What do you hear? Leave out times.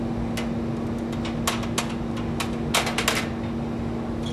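Steel hand shears snipping thin glass tubing, giving a scattered run of sharp clicks and light clinks as the glass snaps and cut pieces drop onto a sheet-metal tray.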